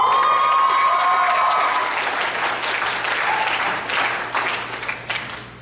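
Audience applauding, with a few cheers as it breaks out. The applause starts suddenly, then thins into scattered claps and fades by the end.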